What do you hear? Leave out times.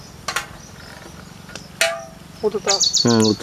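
Water gushing steadily from an irrigation pipe into an earthen channel, with splashing from hands washing in the flow.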